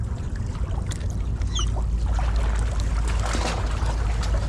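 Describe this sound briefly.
Sea water washing and trickling against breakwater rocks.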